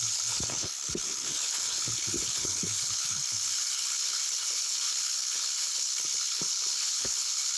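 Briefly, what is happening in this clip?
Battery-powered toy train engines running on plastic track: a steady high whirring hiss of their motors and spinning wheels, with scattered plastic clicks and knocks as the engines push and jostle.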